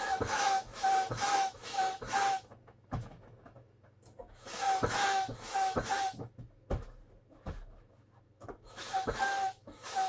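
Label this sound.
inflatable vinyl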